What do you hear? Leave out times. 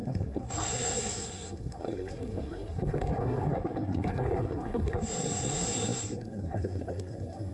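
Scuba diver breathing through a regulator underwater.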